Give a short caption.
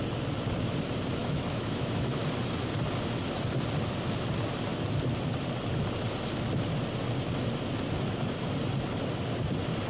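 Heavy rain drumming steadily on a car's roof and windshield, heard from inside the car, with many small irregular spatters.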